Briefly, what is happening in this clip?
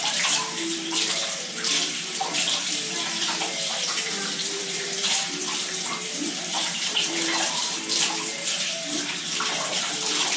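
Kitchen tap running into a sink, with irregular splashing as a freshly opened rooster gizzard is rinsed clean of grit and gravel under the stream.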